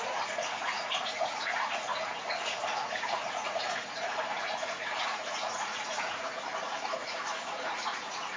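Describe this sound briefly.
Steady splashing and trickling of water from a running turtle-tank filter.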